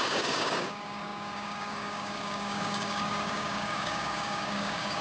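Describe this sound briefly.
Claas Jaguar 870 forage harvester chopping maize and blowing it into a trailer drawn by a Massey Ferguson tractor: a loud, steady machine noise.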